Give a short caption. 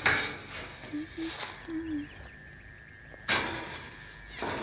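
An aluminium checker-plate sheet being handled and set down on plastic weed mat.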